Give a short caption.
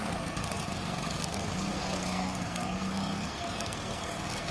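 Outdoor street noise with a steady low hum and voices in the background.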